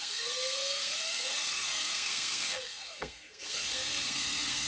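DeWalt cordless drill running as it bores a hole through a plastic transmitter case, its faint motor whine rising and falling in pitch as the trigger is eased. It stops briefly about three seconds in, then runs on more steadily.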